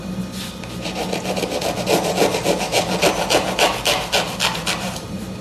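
A knife sawing back and forth through a crusty bread roll, soft rapid scraping strokes about four a second as the blade cuts into the crust and crumb. The roll is being split partway open like a hot dog bun.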